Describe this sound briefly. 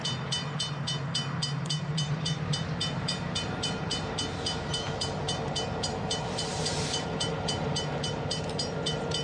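Diesel locomotive approaching at slow speed, its engine running with a steady low drone that grows louder as it nears, while its bell rings continuously.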